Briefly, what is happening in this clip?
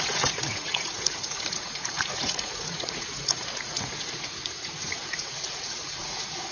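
Water trickling and splashing.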